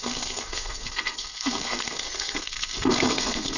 | - Description - |
Using an old manual water pump